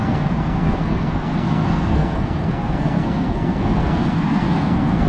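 Steady roar on the open top deck of an underway car ferry: the ship's engine and funnel ventilation noise mixed with wind across the deck, heaviest in the low end with no separate events.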